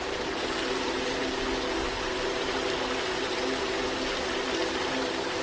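Steady rush of a waterfall's flowing water, even and unbroken, with a faint steady low hum of held tones beneath it.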